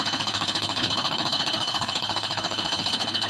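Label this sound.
rock breaker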